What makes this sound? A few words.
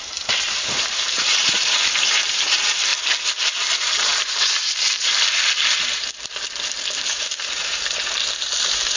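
frying food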